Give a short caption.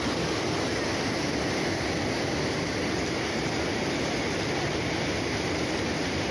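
Swollen, muddy floodwater rushing steadily down a concrete-walled stream channel after heavy rain, a constant churning water noise.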